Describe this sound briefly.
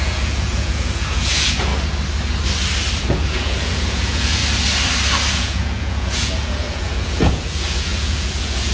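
A 2012 Ford F-150's 5.0-litre V8 idling steadily.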